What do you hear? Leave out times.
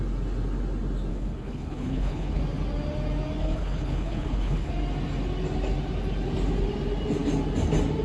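Interior sound of a Moscow metro 81-740/741 articulated train running.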